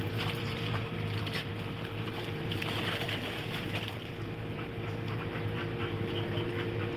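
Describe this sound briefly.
A dog wading and pawing in a water-filled plastic kiddie pool: water splashing and sloshing around its legs, in uneven bursts.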